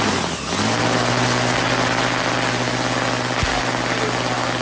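Handheld Bosch angle grinder running at full speed with a short string whipping round on its head, giving a dense stream of cracks as the string tip breaks the sound barrier. One sharper crack stands out about three and a half seconds in.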